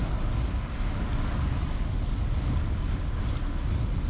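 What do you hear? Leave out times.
Steady wind rumble on the action-camera microphone during a bicycle ride, over the sound of city traffic.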